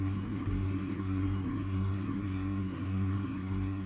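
Steady hum of running machinery, with a low throb that pulses about twice a second under a constant higher tone.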